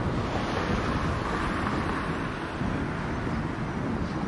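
Wind buffeting the microphone: a steady rushing noise with an irregular low rumble.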